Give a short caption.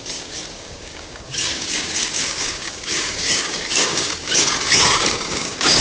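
Arrma Kraton 8S electric RC monster truck being driven: its brushless motor whines up and down in pitch with the throttle, in noisy surges.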